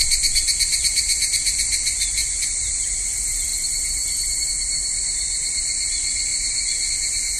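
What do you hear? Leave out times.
Insects chirring.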